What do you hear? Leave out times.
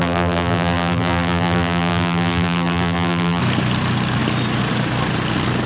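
Twin Rolls-Royce Merlin engines of a de Havilland Mosquito running steadily during a ground taxi run, a continuous propeller drone with a low hum beneath.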